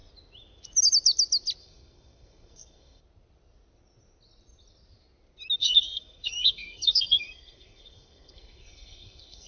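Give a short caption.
Birds chirping and singing in several separate bursts of quick high chirps, over a faint steady low background noise.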